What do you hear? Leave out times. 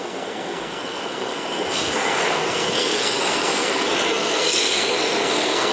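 R160 subway train entering an underground station.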